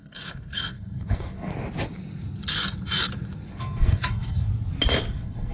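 Hand tools scraping and clicking on the front brake caliper's lower mounting bolt during a brake job: an irregular string of short scrapes and clicks, the loudest about two and a half seconds in and about four and a half seconds in.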